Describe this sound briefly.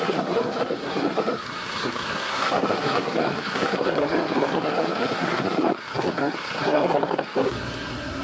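MAN fire engine's diesel idling, with wind gusting on the microphone.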